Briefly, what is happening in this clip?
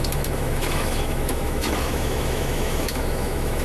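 Electric power seat motor in a 1993 Chevrolet Corvette running steadily as the seat is adjusted, with a few clicks along the way.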